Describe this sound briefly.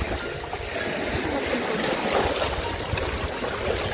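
Lake water lapping and trickling among wet shoreline boulders, a steady washing noise.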